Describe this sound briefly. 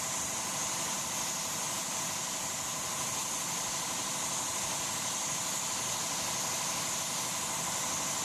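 Siphon-feed spray gun hissing steadily as compressed air atomises a mahogany-colour shader being misted onto wood.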